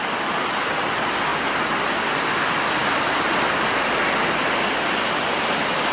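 Ocean waves washing onto a stony beach: a steady rushing hiss, with no single wave break standing out.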